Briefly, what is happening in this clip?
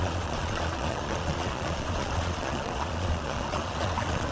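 Paddle steamer's wash churning and rushing past the hull in a steady flow, with a low rumble and wind buffeting the microphone.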